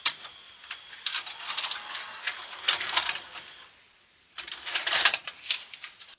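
Sony SLV-60HFBR VCR's tape mechanism unloading the tape and ejecting the cassette after Stop/Eject is pressed: a run of clicks and a rattling motor whir, then a second burst of clicking about four and a half seconds in as the cassette is pushed out. The mechanism runs on a replacement drive belt cut from a bicycle inner tube.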